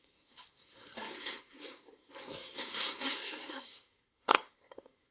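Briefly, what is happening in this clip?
Bubbles of a silicone pop-it fidget toy pressed in one after another by finger, each giving a short sharp pop. The pops are irregular.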